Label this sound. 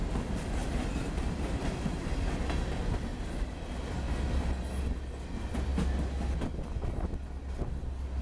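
freight train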